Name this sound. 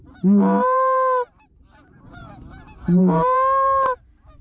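goose call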